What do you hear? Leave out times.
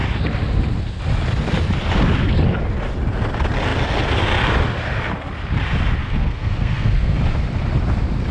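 Wind buffeting the microphone of a skier's action camera during a downhill run.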